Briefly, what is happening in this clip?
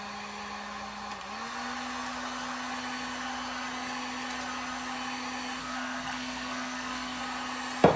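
Electric heat gun blowing steadily as it shrinks shrink wrap around a mason jar.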